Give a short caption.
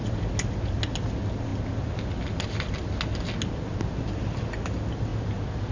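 A kitten crunching dry kibble: scattered sharp crunches, sometimes two or three close together, over a steady low hum.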